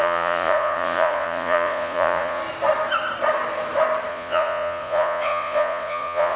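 A dog barking over and over, about two sharp barks a second.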